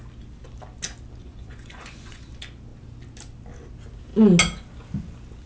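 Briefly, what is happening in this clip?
Metal fork clicking and scraping against a glass bowl as noodles are twirled and lifted, with chewing between.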